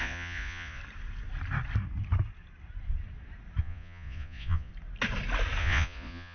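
Water splashing as large fish strike at a bait fish held by hand at the surface: a splash at the start, a few shorter splashes one and a half to two and a half seconds in, and the loudest, longest splash about five seconds in.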